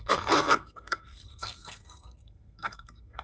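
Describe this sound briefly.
A small plastic case being handled and opened by hand.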